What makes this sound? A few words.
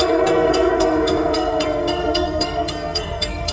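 train horn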